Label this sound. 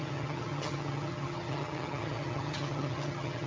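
appliance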